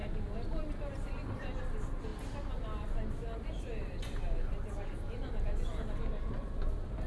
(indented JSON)
{
  "title": "Petralona-Monastiraki, Athens, Greece - (534) Metro ride from Petralona to Monastiraki",
  "date": "2019-03-10 16:28:00",
  "description": "Binaural recording of a ride with M1 line from Petralona to Monastiraki.\nRecorded with Soundman OKM + Sony D100",
  "latitude": "37.97",
  "longitude": "23.71",
  "altitude": "48",
  "timezone": "Europe/Athens"
}